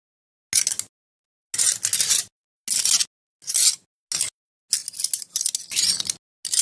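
Silverware foley recordings previewed one after another: metal cutlery clinking and rattling in brief snippets, each cutting off abruptly into silence before the next starts. The last few snippets run longer.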